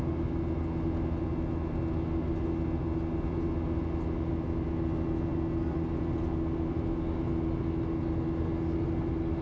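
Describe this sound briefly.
Steady in-flight cabin noise of a Boeing 737-800: the drone of its CFM56-7B turbofans and the rush of air, a low hum with two steady tones, heard from inside the cabin by the window.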